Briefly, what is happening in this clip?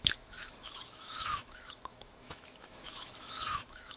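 Soft close-up chewing and crunching with scattered small clicks.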